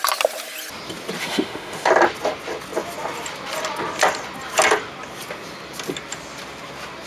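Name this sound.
wood lathe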